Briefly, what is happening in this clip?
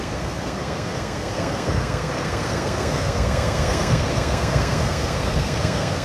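Wind buffeting the microphone in gusts over a steady wash of ocean surf.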